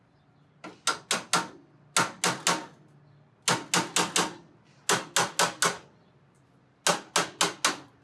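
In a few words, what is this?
hammer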